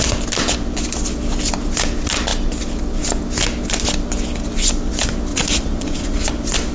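A deck of cards being shuffled by hand: a string of soft, irregular card snaps and flicks, a few a second.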